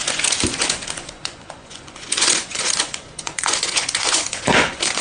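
Plastic packets of diamond-painting drills and zip-lock bags crinkling as they are handled, in irregular bursts, with a soft knock about half a second in and another near the end.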